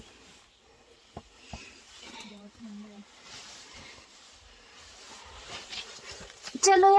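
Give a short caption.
Scattered light knocks and scuffs of people crawling through a tight rock cave passage, bodies and hands brushing against rock, with faint voices in the background.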